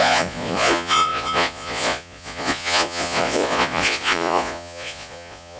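Rustling and crinkling as a soft cooler bag is rummaged and a plastic-wrapped sausage pack is lifted out and handled, with a sharp knock about four seconds in.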